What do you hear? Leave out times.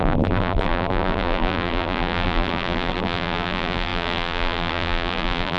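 2000 Toyota 4Runner with a Flowmaster Super 40 exhaust driving under steady road and wind noise.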